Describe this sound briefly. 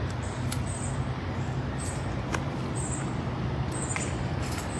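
Outdoor ambience: a steady low hum with faint, short high-pitched chirps coming and going, and a few light clicks.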